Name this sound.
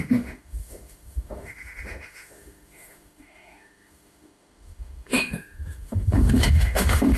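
tea set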